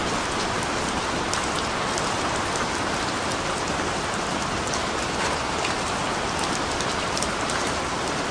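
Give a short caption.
A steady, even hiss with many faint scattered ticks, like rain falling on a surface.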